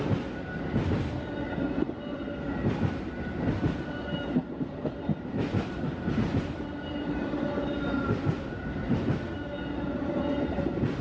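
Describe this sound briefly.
Amtrak Auto Train autorack cars rolling past close by: steel wheels clacking over the rail joints in quick, uneven strokes, with steady tones running under the clatter.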